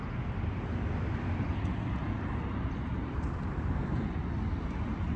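Steady hum of road traffic, an even rumble without distinct events.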